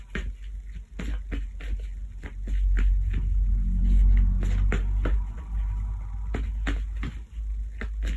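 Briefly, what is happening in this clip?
A deck of oracle cards being shuffled and handled: light clicks and rustles throughout.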